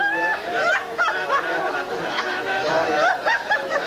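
Several people laughing and calling out over one another, high-pitched voices overlapping with no clear words.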